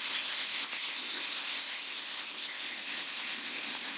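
Yellowfin fish steaks frying in shallow oil in a pan, a steady sizzling hiss.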